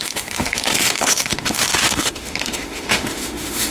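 Wax-paper wrapper of a vintage baseball card pack being torn open and crinkled, with the cards handled as they come out. The crackling is busiest in the first couple of seconds, then dies down to faint handling.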